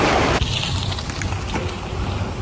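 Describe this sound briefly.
Small waves lapping and washing against the shore, a steady rushing wash.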